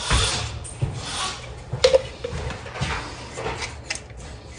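Leak-detector solution being dabbed and brushed onto the brass fittings of a gas connector: soft rubbing and squishing, with one sharp tap about two seconds in.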